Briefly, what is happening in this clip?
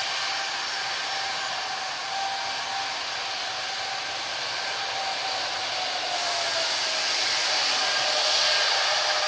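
Airbus A330 twin-jet engines running as the airliner taxis and turns onto the runway.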